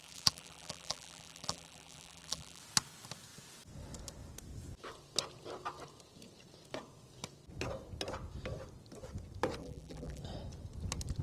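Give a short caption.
Tomatoes and green peppers frying in a pan, stirred with a wooden spatula: a sizzle with scattered sharp taps and scrapes of the spatula against the pan.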